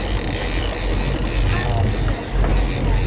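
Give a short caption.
Steady low rumble and rushing hiss of a fishing boat running on open water, with wind.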